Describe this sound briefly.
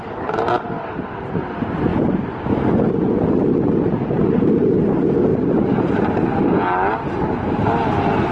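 Stage 3+ tuned Volkswagen MK7 Golf R's turbocharged 2.0-litre four-cylinder on an autocross run, revving hard and lifting off over and over, its note repeatedly rising and falling.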